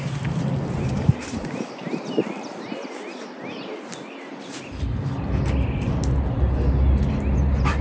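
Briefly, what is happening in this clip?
Low rumble of wind or handling on the phone microphone, with a dog scuffing and pawing about in dry dirt.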